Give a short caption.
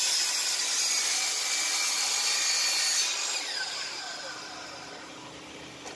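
DeWalt miter saw cutting a 45-degree miter in wooden crown molding.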